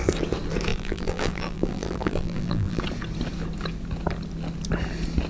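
Close-up chewing and biting of a juicy ripe nectarine, many small wet clicks and smacks scattered throughout.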